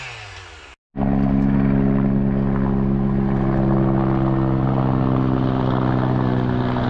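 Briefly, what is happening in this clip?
Two-stroke chainsaw used by loggers felling trees.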